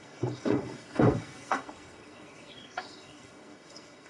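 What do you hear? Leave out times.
Scattered metal clunks and knocks as a Pfaff 1245 industrial sewing machine head is handled and turned over onto its back on a wooden workbench.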